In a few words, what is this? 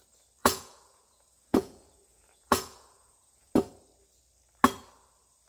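sword strikes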